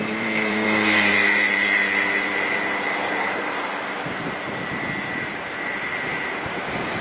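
An engine drone, loudest about half a second in and then fading away, over the steady wash of surf.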